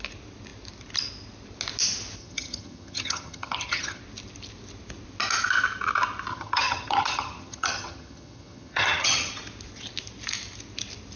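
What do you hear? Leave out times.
Yellow store-bought slime with glitter flakes pulled from its plastic container and stretched by hand.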